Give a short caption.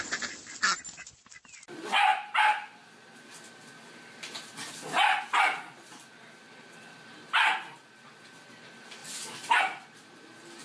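Two dogs play-wrestling in the grass, with soft scuffling. After a cut come six loud, short animal calls, the first four in pairs.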